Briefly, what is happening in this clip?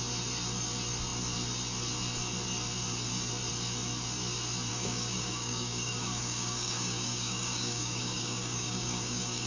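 Steady mechanical hum with several constant tones over an even hiss, an amplified recording of noise reaching a house from next door, heard through a small laptop speaker.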